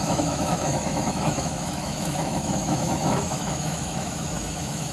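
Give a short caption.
Handheld kitchen blowtorch running with a steady hiss as its flame is played over halved onions in a frying pan to char them.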